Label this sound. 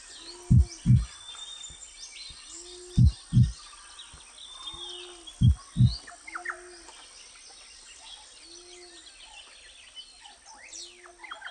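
heartbeat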